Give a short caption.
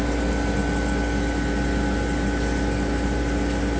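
A reef aquarium's pumps and equipment running: a steady low hum with a few constant tones held over it.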